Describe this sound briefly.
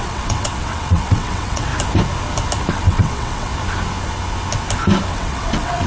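Irregular clicks of a computer mouse and keyboard keys as vertices are moved in a 3D modelling program, a few at a time with short gaps, over a steady faint electrical hum.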